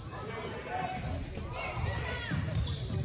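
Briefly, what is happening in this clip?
Basketball game in a gymnasium: a basketball bouncing on the hardwood court as players dribble, with indistinct calls and chatter from players and spectators echoing in the hall.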